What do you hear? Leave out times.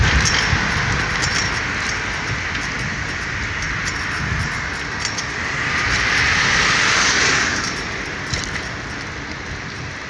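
Steady rushing street noise of a camera on the move: wind on the microphone and passing traffic, swelling and fading several times, with a few low knocks.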